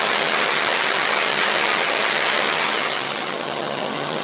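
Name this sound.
waterfall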